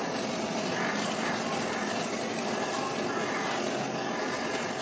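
Handheld gas torch running with a steady rushing noise as its flame sears a slice of luncheon meat in a metal tray.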